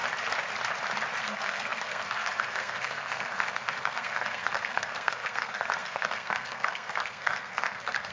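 Large audience applauding: dense, steady clapping from many hands, thinning a little near the end.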